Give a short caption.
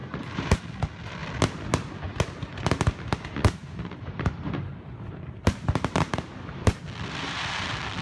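Fireworks display.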